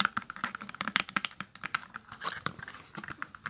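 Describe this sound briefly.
Long fingernails tapping and scratching fast on a small cardboard cosmetics box, a dense run of quick, irregular clicks.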